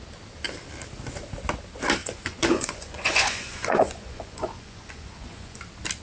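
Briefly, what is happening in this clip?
Plastic LEGO Technic parts of a home-built shell-ejecting gun mechanism, clicking and rattling faintly as a hand works them.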